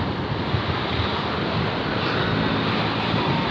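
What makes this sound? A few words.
ocean waves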